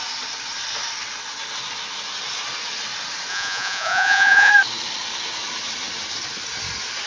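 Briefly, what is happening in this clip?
Battery-powered Tomy Thomas the Tank Engine toy train whirring faintly and steadily on plastic track.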